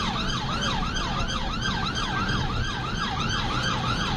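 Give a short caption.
Emergency vehicle siren on an NHS Blood Service response car, sounding a fast yelp.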